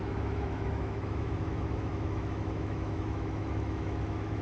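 A vehicle engine running steadily, a low rumble with a faint steady hum over it.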